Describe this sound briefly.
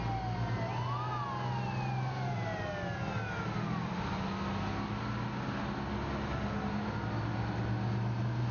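Old fire engines driving slowly past one after another, their engines running with pitch rising in steps as they pull along.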